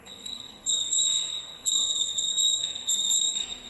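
Chalk squeaking against a chalkboard while a word is written: several short, high, thin squeals in a row that stop shortly before the end.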